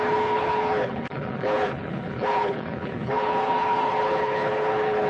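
Southern Pacific Desert Star brass five-chime steam whistle on steam locomotive no. 2248 blowing its chord: a long blast, two short toots, then another long blast, over a steady rushing background noise.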